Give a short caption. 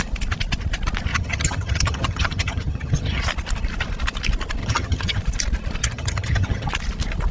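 Close-miked eating: wet chewing and lip smacking, a dense run of sharp clicks. Fingers squish curry-soaked rice and pull at chicken, over a steady low hum.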